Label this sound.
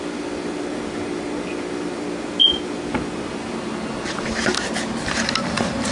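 wire clips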